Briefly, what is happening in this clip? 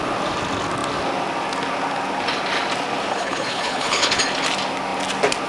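A steady machine hum, like a running motor or engine, held at an even level.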